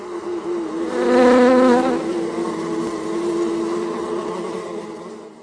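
Bees buzzing, swelling to a loud close pass about one and a half seconds in with a wavering pitch, then fading away.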